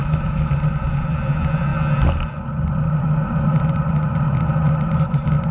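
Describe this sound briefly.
Steady rumble of road and wind noise picked up by a camera mounted under a road bike's handlebars, the tyres rolling over rough, cracked asphalt.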